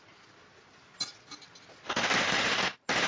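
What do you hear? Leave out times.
Handheld rotary tool running in bursts against the steel tang of an old knife.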